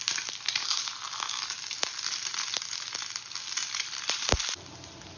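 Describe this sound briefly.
Egg frying in hot oil in a frying pan: a dense sizzle and crackle with small spatters and utensil clicks while it is flipped.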